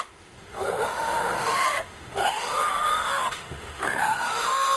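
Pig squealing: three drawn-out, pitched calls of about a second each, each rising and then falling in pitch.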